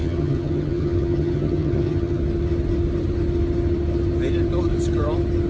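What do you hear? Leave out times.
Steady engine and road drone inside a minibus cabin.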